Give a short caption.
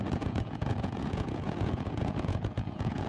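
Closing barrage of a professional fireworks display: a dense, continuous rattle of shell bursts and crackle.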